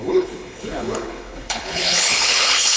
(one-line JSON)
{"title": "Court-St.-Étienne, Belgique - The warehouse", "date": "2015-11-17 09:00:00", "description": "People working, prepairing future roadworks, they store traffic signs.", "latitude": "50.64", "longitude": "4.54", "altitude": "67", "timezone": "Europe/Brussels"}